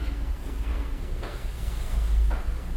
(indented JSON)
{
  "title": "cologne, mainzerstrasse-ubierring, buchhandlung",
  "date": "2008-09-02 17:28:00",
  "description": "mittags in der buchhandlucng, schritte auf steinboden, blättern von bücherseiten, gespräche des personals\nsoundmap nrw - social ambiences - sound in public spaces - in & outdoor nearfield recordings",
  "latitude": "50.92",
  "longitude": "6.96",
  "altitude": "52",
  "timezone": "Europe/Berlin"
}